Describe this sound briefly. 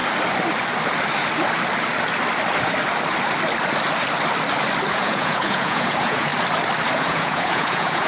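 A small woodland stream flowing steadily, with a few faint clicks over it.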